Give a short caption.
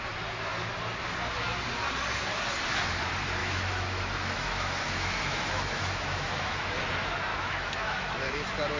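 Street traffic noise.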